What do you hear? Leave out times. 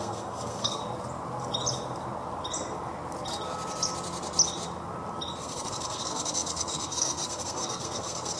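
Outdoor field ambience.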